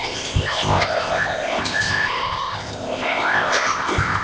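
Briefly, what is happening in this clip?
Basketball game on a hardwood gym court: the ball is dribbled in repeated bounces, shoes squeak in short bursts and voices call out across the echoing gym.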